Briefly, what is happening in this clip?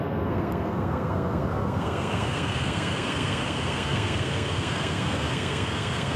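Steady rush of a shallow, rocky stream's running water, its tone shifting abruptly a couple of times.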